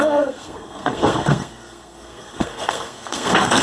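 Brown paper shopping bag rustling and crinkling in short bursts as the animals jostle it, about a second in and again near the end.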